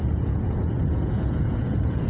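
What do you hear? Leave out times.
Steady rumble of a car's engine and tyres on a wet road, heard from inside the cabin.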